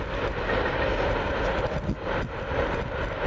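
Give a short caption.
Freight train rolling away along the track: a steady low rumble with no clear clicks or horn.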